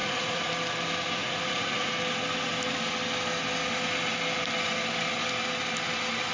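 The MSC Grandiosa cruise ship's propellers heard underwater through a hydrophone: a steady hum of several held tones over a hiss, with a few sharp clicks, the loudest about halfway through.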